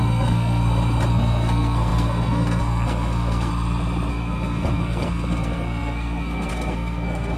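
Steady mechanical hum made of several fixed tones, growing slightly quieter over the stretch.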